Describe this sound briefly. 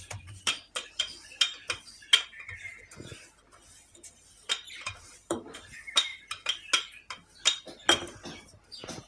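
Wooden rolling pin knocking and rolling on a marble countertop as paratha dough is rolled out thin, with hands patting the dough. The sound is a run of irregular clicks and taps.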